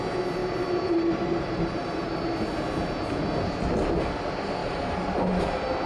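A 1983 Budd subway car running at speed, heard from inside the car: a steady rumble of wheels on rail with a few held tones from the running gear, and two low thumps about three and a half and five and a half seconds in.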